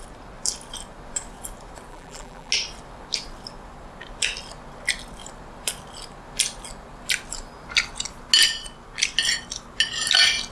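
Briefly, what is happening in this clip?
A person chewing a mouthful of food, heard as a string of irregular wet clicks and smacks, with a few light clinks of a metal spoon and fork against a ceramic plate.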